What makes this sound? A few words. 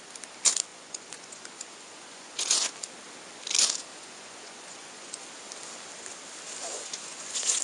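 campfire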